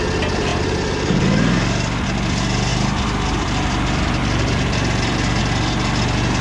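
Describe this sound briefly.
Lucas Mill 618 swing-blade sawmill running on its V-twin engine, its circular blade sawing along a log of beetle-killed lodgepole pine.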